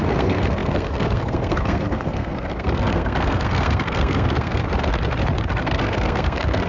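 Wind buffeting the microphone and road noise from a moving car, a steady rough rush heaviest in the low end. It fades out quickly near the end.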